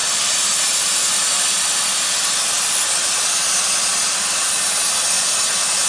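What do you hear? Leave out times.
Plasma torch on a portable CNC cutting machine cutting through steel plate: a steady, loud hiss of the plasma arc and its gas jet.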